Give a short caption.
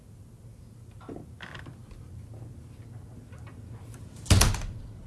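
A house door being handled and shut.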